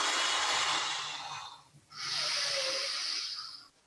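A woman breathing hard during the Pilates Hundred: two long, airy breaths of about two seconds each, a third beginning just at the end.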